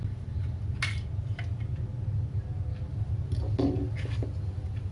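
Small plastic clicks and knocks from a Motex emboss label maker and its plastic letter wheel as the wheel is taken off and another one fitted. There is a sharp click about half a second in and the loudest knock about three and a half seconds in, over a steady low hum.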